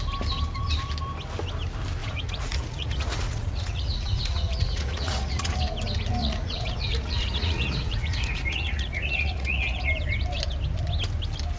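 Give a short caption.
A flock of baby chicks peeping continuously in quick, high cheeps, with a few sharp clicks here and there.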